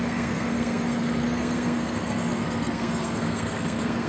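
Heavy diesel engine running steadily at idle, a constant even hum under a steady wash of noise.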